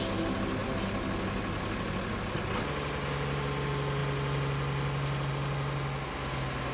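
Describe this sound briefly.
Diesel engine of a Terex PPM truck-mounted mobile crane running steadily.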